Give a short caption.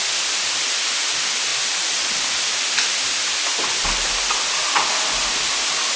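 A steady hiss throughout.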